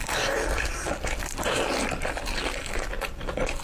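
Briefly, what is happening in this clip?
Close-miked biting and chewing of crispy deep-fried battered chicken, the coating crunching and crackling in many small, irregular snaps with each bite.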